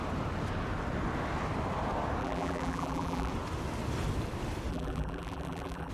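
Twin Pratt & Whitney PW123AF turboprop engines of a Bombardier CL-215T/415 water bomber flying low overhead: a steady rushing drone that swells about one and a half to three and a half seconds in and eases off toward the end.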